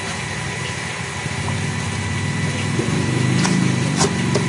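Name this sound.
hum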